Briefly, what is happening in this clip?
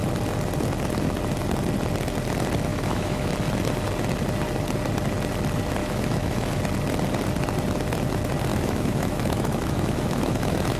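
Helicopter flying with its doors off: steady, loud engine and rotor noise mixed with rushing wind through the open doorway.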